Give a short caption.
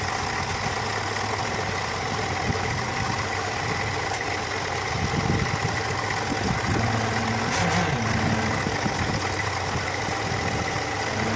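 Wheel loader's engine running steadily while its raised bucket is worked, with a few brief knocks over it.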